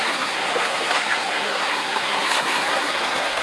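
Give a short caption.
A forest stream running steadily, an even, continuous sound of flowing water.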